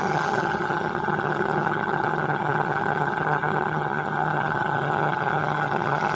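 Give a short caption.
Engine of a vehicle running steadily while driving along a road, with tyre and road noise.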